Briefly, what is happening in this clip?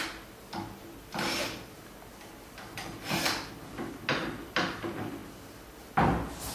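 Aluminium parts of a CNC router table kit being handled and fitted together: a string of separate knocks, clinks and short scrapes.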